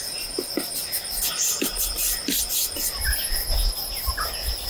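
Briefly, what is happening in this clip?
Insects calling steadily in one constant high-pitched trill.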